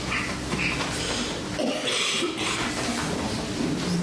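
A person coughs once, about two seconds in, over a steady low hum in the hall, with a few small brief sounds before it.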